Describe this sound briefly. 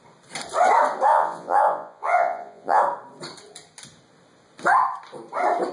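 Small dog barking at its own reflection in a mirror.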